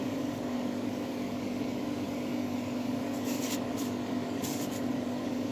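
Steady motor hum at an even pitch, with two short, soft scraping hisses a little past the middle.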